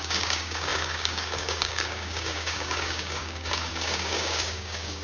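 Greaseproof baking paper crinkling and rustling continuously as it is rolled by hand around a log of cookie dough on the countertop.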